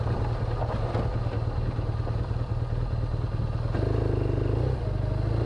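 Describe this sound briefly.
BMW GS adventure motorcycle engine running under way, heard from the handlebars with wind and road noise.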